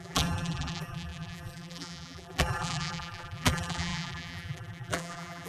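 A basketball bouncing and striking hard surfaces in a large gym: four sharp hits, one to two seconds apart, each ringing on in the hall's long echo.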